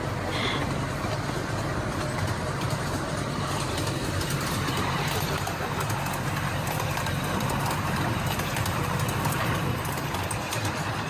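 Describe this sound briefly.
Ride-on miniature railway train running along its track: a steady rumble of the carriage wheels on the rails, with occasional light clicks.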